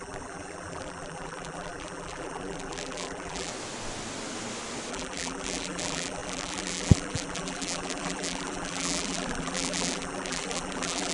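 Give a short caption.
Little Cedar Falls, a waterfall pouring over a sandstone bluff, rushing steadily.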